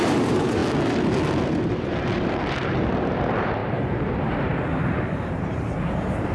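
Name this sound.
jet aircraft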